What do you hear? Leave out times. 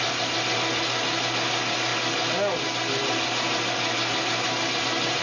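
A Jet metal lathe runs steadily, its gearing and motor giving an even whir while the operator hand-feeds the tool into the spinning part.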